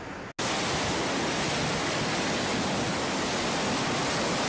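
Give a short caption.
Muddy floodwater rushing in a steady, dense rush of water.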